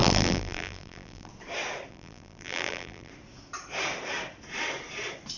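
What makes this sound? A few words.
linear rail cart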